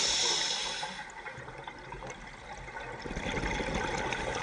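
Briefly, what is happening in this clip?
Scuba diver breathing through a regulator underwater. Each inhale is a short hiss and each exhale a low rush of exhaust bubbles.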